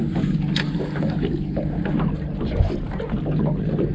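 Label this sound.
trolling motor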